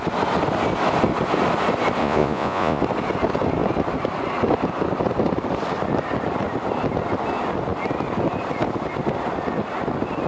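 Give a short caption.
Road and wind noise of a vehicle moving along a highway, heard from inside at a side window.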